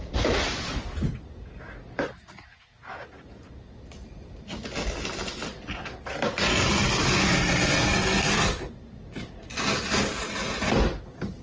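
Paper tear strips being pulled off a sealed Mac Studio cardboard box. After a few light rustles there is a long ripping rasp of about two seconds, then a shorter rip with a sharp click near the end.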